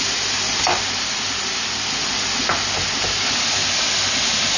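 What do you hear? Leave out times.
Chanterelle mushrooms frying in olive oil in a hot pan, a steady sizzle.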